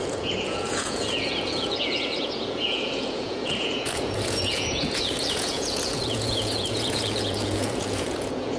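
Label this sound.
birds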